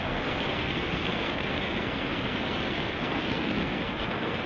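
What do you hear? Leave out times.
Wind rushing over the microphone of a camera on a moving bicycle.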